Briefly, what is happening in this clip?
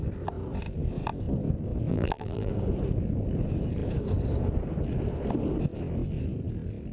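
Mountain bike rolling fast over a packed-dirt jump line, heard through a body-mounted GoPro: a steady rumble of wind on the microphone and tyre noise, with scattered rattles and knocks from the bike.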